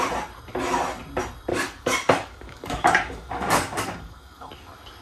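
Kitchen utensils clinking and scraping against a dish in a quick, irregular run for about four seconds, then it goes quiet. This is the handling of fish pieces being coated in gram flour.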